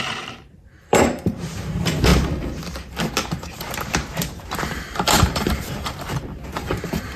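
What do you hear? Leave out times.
A power tool running.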